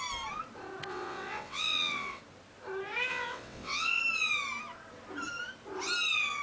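Cat meows: about six high-pitched calls roughly a second apart, most falling in pitch at the end, with a short one just before the last.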